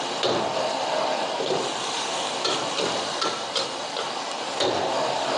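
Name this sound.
wok spatula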